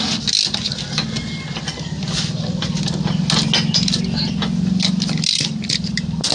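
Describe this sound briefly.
Metallic clicks, clinks and rattles of lug nuts being undone from wheel studs with a ratchet and socket and handled, over a steady low hum.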